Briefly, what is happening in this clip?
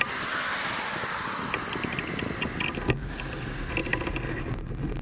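A car drives past.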